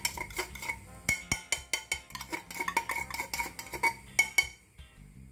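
Knife tapping and scraping against a ceramic bowl in quick, irregular strokes as canned tuna is broken up, each tap leaving a short ring from the bowl. The tapping stops about four and a half seconds in.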